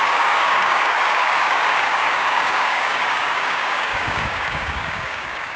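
A crowd applauding steadily, fading away over the last couple of seconds, with a few dull low bumps near the end.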